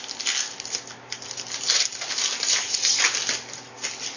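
Foil wrapper of a 2010-11 Upper Deck Ultimate Collection hockey card pack crinkling and crackling as it is torn open and peeled off the cards, a run of crackles that dies away near the end.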